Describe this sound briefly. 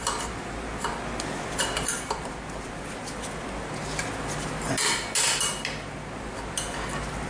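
Hammer blows on a steel drift set against a wheel bearing in a moped's wheel hub, driving the old bearing out. The blows are sharp and metallic with a slight ring, coming in short bursts of a few strikes with pauses between.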